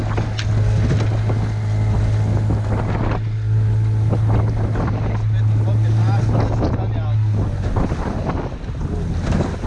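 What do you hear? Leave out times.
Small boat's outboard motor running at a steady hum, with heavy wind buffeting the microphone and choppy water against the hull.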